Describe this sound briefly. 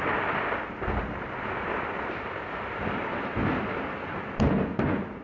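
Aerial fireworks shells bursting at a distance: a continuous rumble of bursts that swells and fades.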